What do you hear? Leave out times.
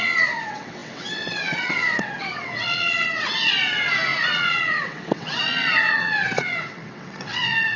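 Several 81-day-old Bengal kittens meowing over one another, each call falling in pitch.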